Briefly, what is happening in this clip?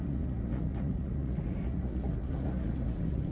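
Locomotive running along the track, heard from its side.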